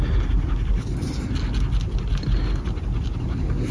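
Eraser pen rubbed back and forth on a comic book's paper cover, a faint quick scratching as it works at a stain.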